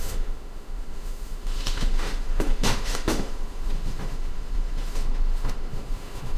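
Hands working greased crankshaft seals and bearings on a workbench: scattered light clicks and rubbing, busiest about one and a half to three and a half seconds in.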